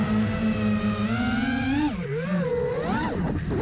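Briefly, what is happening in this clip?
Brushless motors and propellers of an iFlight Nazgul Evoque F5 5-inch FPV quadcopter whining in flight, heard from the camera on the drone. The pitch rises and falls constantly with the throttle, and the sound dips briefly several times as the throttle is eased off.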